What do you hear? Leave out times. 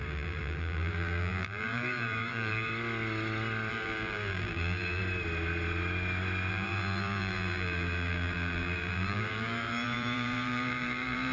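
Arctic Cat Z1 Turbo snowmobile's turbocharged four-stroke three-cylinder engine under hard acceleration at speed.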